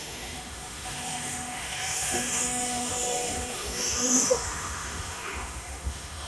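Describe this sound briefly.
Small high-revving engines of nitro-powered RC cars buzzing with a thin, high whine that swells and fades a few times, over a steady hum.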